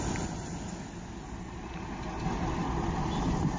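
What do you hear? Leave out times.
Diesel engine of a flatbed transporter truck running steadily, with a few short hisses.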